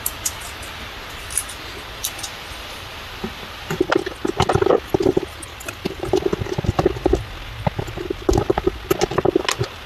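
Light clicks and taps of small plastic action-figure parts being handled, fitted together and set down on a cutting mat. A few isolated clicks at first, then a busy run of clicking and knocking from about three and a half seconds in.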